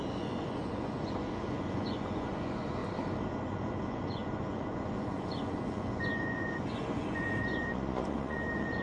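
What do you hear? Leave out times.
Large Hyundai diesel forklift running.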